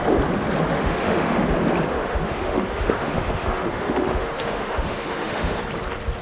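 Sea water splashing and lapping around a sea kayak as it is paddled, with waves washing nearby and wind rumbling on the microphone.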